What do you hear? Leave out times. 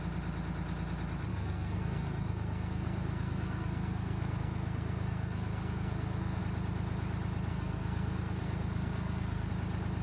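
GMC PD-4104 bus's Detroit Diesel 6-71 two-stroke engine idling steadily.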